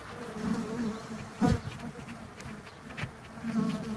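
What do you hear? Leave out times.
Honey bees buzzing close to the microphone at a hive entrance.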